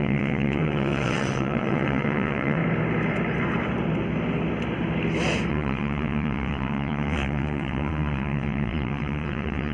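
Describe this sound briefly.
Tractor engine running steadily at a constant pitch, with a few brief faint clicks over it.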